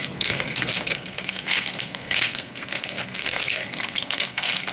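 Foil wrapper of a Pokémon trading card booster pack crinkling as it is handled and the cards are slid out of it, a run of irregular sharp crackles.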